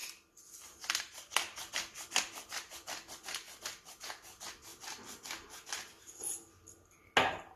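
Hand-twisted pepper mill grinding black pepper: a quick run of rasping clicks, several a second, then a louder short knock near the end.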